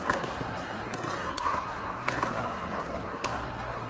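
Sharp pops of pickleball paddles striking a hard plastic ball, about five hits at uneven intervals, each with a short echo, over the steady hum of a large hall.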